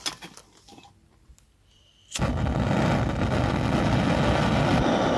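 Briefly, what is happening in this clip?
A few light metal clicks and taps as brass gear parts are handled.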